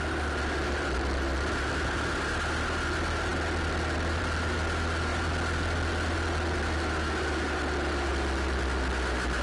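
Engine of a vehicle running steadily as it laps a shale oval track, heard loud and close through an onboard camera, with wind rushing over the microphone.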